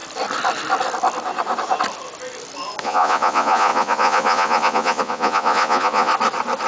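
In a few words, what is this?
lottery ticket scratching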